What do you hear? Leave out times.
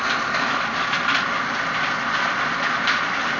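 Homemade leaf shredder driven by a washing-machine motor, running with a continuous rattling noise of dense clicks as it chops dry leaves.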